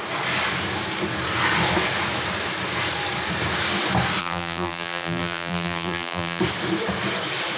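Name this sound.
frying food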